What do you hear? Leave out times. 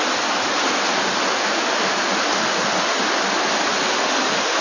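Rushing water of a rocky stream: a steady hiss that grows gradually louder.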